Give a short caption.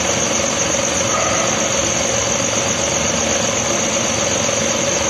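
Crickets chirping in a steady, continuous high trill, with a steady low hum beneath.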